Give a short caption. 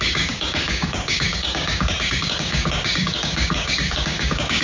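Tap shoes striking a wooden floor in repeated paradiddle steps.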